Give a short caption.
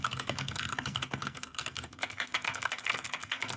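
Fast typing on a succession of different keyboards.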